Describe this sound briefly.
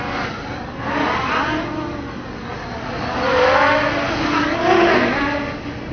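Quadcopter with four brushless motors (Avroto 770kv on a 4S pack) whining in flight.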